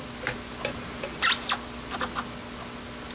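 A few faint, irregular small clicks and scrapes as a thermocouple probe is worked against a soldering iron tip by hand, the loudest about one and a half seconds in, over a steady faint hum.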